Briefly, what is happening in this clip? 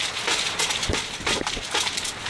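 Dogs eating dry kibble from bowls: irregular crunching and clicking of kibble against the bowls.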